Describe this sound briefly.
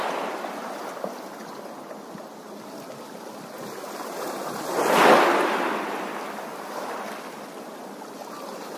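Small waves splashing onto a stony lakeshore.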